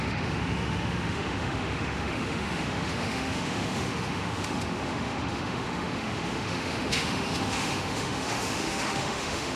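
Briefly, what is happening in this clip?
Street traffic on a wet city road.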